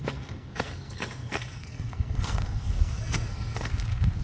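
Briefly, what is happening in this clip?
Footsteps walking on an asphalt driveway coated with a thin layer of melting ice, each step a short crunch at an uneven pace.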